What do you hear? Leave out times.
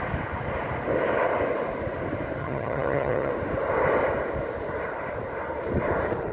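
Boeing 787 Dreamliner's jet engines on final approach, a steady rushing jet noise with a faint whine that swells a few times as the airliner passes.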